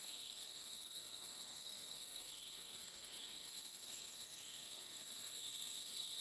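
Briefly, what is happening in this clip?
Rainforest insect chorus: a steady, high-pitched drone of several insects.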